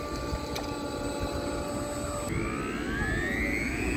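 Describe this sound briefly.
Radio-controlled model pontoon boat's motor whining steadily as the boat runs under power.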